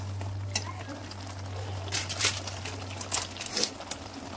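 Spice paste frying in a pan, with faint crackles and a few light scrapes and clicks of a spoon against the pan, opening with one sharp knock, over a steady low hum.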